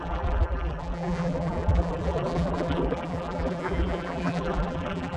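Surf washing up the beach in shallow wash, with wind buffeting the microphone.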